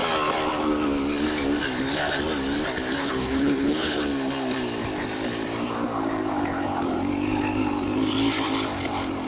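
Yamaha DT200R's two-stroke single-cylinder engine running at low revs while riding, its pitch rising and falling a little with the throttle.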